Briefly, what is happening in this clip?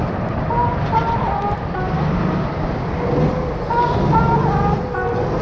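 Go-kart running at speed, heard from the driver's seat, its motor pitch rising and falling with speed through the corners.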